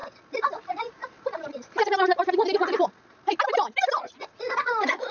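Indistinct voices playing back through a television's speakers, with one long, drawn-out vocal sound about two seconds in.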